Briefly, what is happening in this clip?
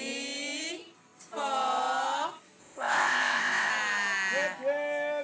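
A group of children shouting a count in unison, each number drawn out into a long call, several calls in a row with short breaks between.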